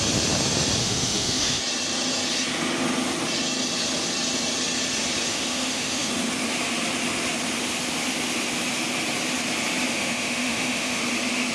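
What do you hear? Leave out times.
Stone-cutting saw machine running with a steady hum.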